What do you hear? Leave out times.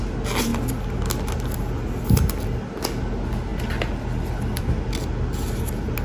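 Light plastic rustling and small irregular clicks as a trading card is handled and slid into a thin clear plastic card sleeve.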